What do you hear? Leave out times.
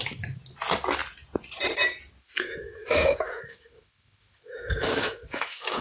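Broken toilet fragments being picked up and set down among rubble: scattered clinks and knocks of hard pieces.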